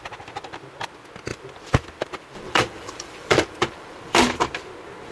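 Irregular plastic clicks and knocks from a Dell Inspiron 15 3000 laptop's casing being handled, lifted and turned over on a desk. The loudest knock comes about four seconds in.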